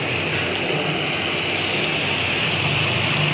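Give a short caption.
Marinated paneer and vegetable skewers sizzling steadily on an oiled grill pan.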